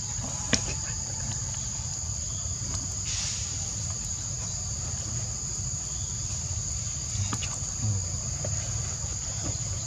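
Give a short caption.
Steady high-pitched insect chorus, a continuous shrill drone, over a low rumble, with a few short sharp clicks.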